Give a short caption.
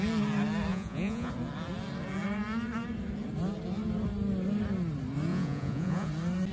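Several small supermini-class motocross bikes racing round a dirt track, their engines revving up and down through the gears and overlapping with one another.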